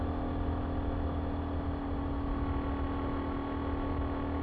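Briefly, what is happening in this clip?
Honda C70's small single-cylinder four-stroke engine running at a steady cruise through an aftermarket banana-shaped exhaust, a steady pitched exhaust note.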